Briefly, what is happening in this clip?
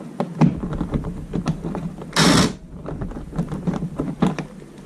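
Cordless impact driver running in short bursts as it drives screws into a snowmobile's plastic side panel.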